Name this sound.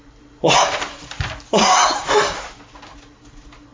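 laughter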